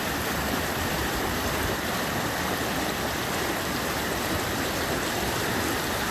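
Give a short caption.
Rain-swollen creek running high and fast over a rock ledge and around boulders, a steady, dense rush of water.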